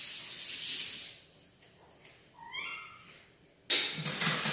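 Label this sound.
cat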